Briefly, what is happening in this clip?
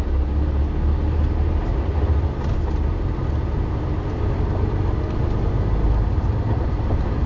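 Class one articulated lorry on the move, heard from inside the cab: the diesel engine and road noise make a steady low rumble.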